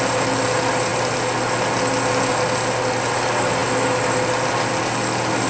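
South Bend 10K metal lathe running steadily, its spindle turning while a facing cutter is fed across the end of ABS plastic stock: an even hum with a steady tone over a light cutting noise.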